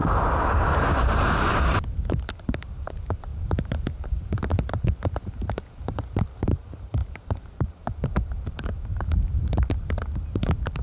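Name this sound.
rain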